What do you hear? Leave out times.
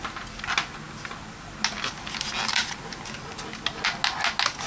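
Hard plastic of a handheld garment steamer being handled: irregular taps, clicks and short scrapes as it is turned over and its water tank and fill cap are worked by hand.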